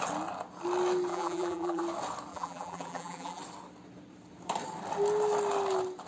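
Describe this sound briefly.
Plastic toy dump truck pushed by hand over a hard floor, its plastic body and wheels clacking and rattling with sharp clicks and scraping. Through it runs a low wavering tone that rises and falls again and again.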